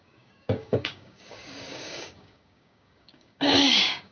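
A person's mouth and breath sounds just after a drink: two sharp clicks, a breathy exhale, then a louder voiced exhale near the end.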